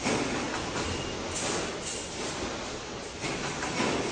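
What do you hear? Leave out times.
Loud sheet-metal factory din: continuous machine noise with frequent metallic clanks and knocks as thin sheet parts are handled and bent on a servo-electric press brake.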